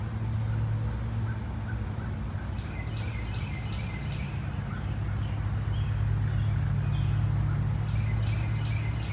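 Birds chirping in two bursts of quick high notes, about two and a half seconds in and again near the end, over a steady low hum.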